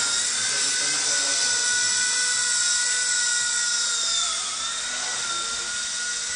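Homebuilt mini radio-controlled gyrocopter in flight: its motor and propeller give a steady high whine whose pitch wavers slightly with the throttle, dipping a little about four and a half seconds in and then picking up again.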